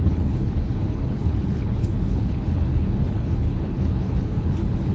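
Steady low rumble of road and engine noise inside a car's cabin while driving in highway traffic.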